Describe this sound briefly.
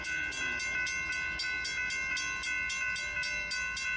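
Mechanical railroad crossing bell ringing in fast, even strokes. A diesel locomotive horn sounds the grade-crossing warning over it.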